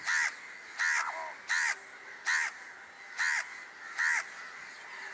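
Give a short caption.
Crows cawing.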